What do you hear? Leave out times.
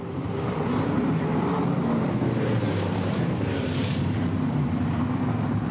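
Several stock car engines running at racing speed, loud and continuous, their pitches rising and falling as the cars go by.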